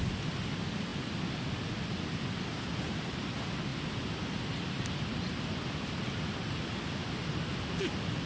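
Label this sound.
ambient noise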